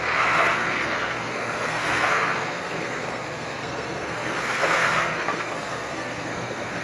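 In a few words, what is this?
ocean waves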